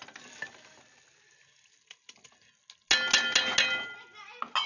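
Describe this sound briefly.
Hot liquid in an aluminium cooking pot sizzling as a wooden ladleful of mixture goes in, the hiss fading away.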